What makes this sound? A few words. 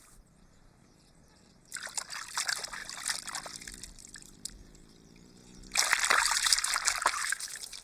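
water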